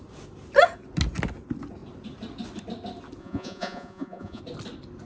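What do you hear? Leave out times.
Small items and packaging being handled: scattered rustles, clicks and taps.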